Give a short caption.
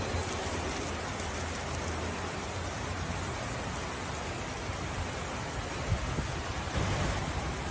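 Steady rainfall: an even hiss of falling drops with a low rumble underneath.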